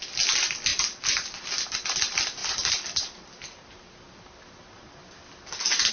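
Makeup brushes with clear plastic handles clicking and rattling against one another as the bundle is handled, a quick run of light clicks that stops about halfway through.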